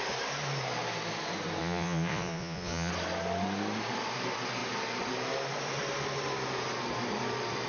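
UAZ-469-type off-roader's engine revved hard, its pitch rising and falling several times as the wheels spin and churn in deep mud, over a loud hiss of splashing mud.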